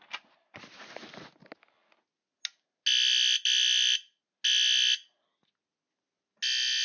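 Battery-powered fire alarm horn sounding in short buzzing blasts about half a second each, four times in an uneven rhythm with the first two nearly joined, after a few handling clicks and a rustle. The horn sounding shows that the hand-wired alarm circuit works.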